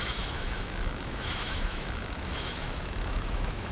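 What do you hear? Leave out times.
Spinning reel's drag buzzing in several spurts as a big fish on the bent rod pulls line off the spool, over a steady low rumble.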